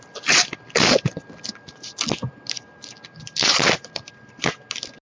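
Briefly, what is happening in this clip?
A Panini FIFA 365 sticker packet being torn open and its wrapper crumpled.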